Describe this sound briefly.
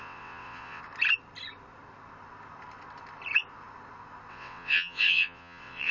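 Budgerigar chirping: many short, high chirps and calls, some single and some in quick runs of three or four.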